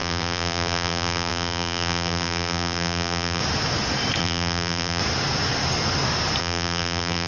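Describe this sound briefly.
Steady high-pitched insect drone over a soft outdoor hiss.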